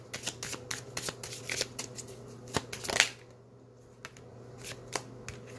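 A deck of cards shuffled by hand: a quick run of light flicking clicks for about three seconds, then a few scattered taps as the shuffling slows.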